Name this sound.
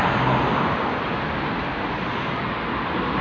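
road traffic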